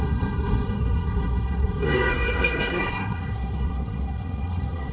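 NYC subway train's horn sounding as the train approaches the elevated station: one blast of a bit over a second about two seconds in, and a second blast starting near the end, over a steady low rumble.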